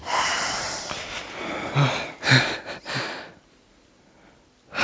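Breaths and short breathy sounds from a performer, picked up close by a headset microphone, with a few brief voiced noises; the sound drops out to silence for a moment near the end.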